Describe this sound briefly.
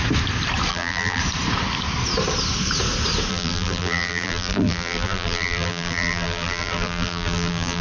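Crows cawing over and over in the background, with a steady low hum beneath and a few sharp knocks.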